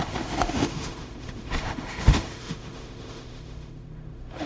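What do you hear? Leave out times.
Foil wrappers of Bowman baseball card packs crinkling as gloved hands pull the packs out of an opened hobby box and handle them, with some tearing. The crinkling comes in irregular bursts with short pauses.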